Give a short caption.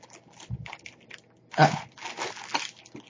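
Clear plastic cellophane bag crinkling in short, scattered crackles as hands work it open.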